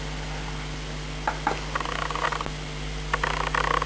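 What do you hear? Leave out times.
Model railway train, a diesel locomotive hauling a rake of wagons, running past close by.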